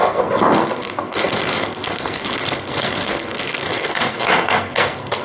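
Clear plastic bag crinkling and rustling in the hands as cables are pulled out of it, in irregular crackles.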